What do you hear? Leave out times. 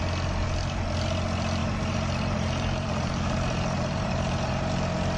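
ACE 550 tractor's diesel engine running steadily under load while pulling a Sonalika rotavator through the soil, its note holding constant throughout.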